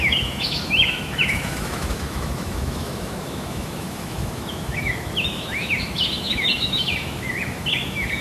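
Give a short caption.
Songbird singing.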